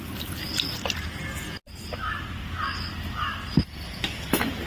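Crows cawing a few short times around the middle, over a low steady background. A sharp knock near the end is the loudest sound.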